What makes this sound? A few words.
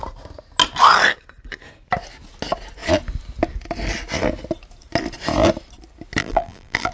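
food squelching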